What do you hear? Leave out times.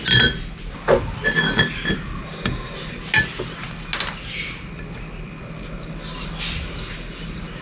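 Small metal pieces clinking on a steel plate as a brass block and a steel knife blank cut from a brush cutter blade are set down and shifted.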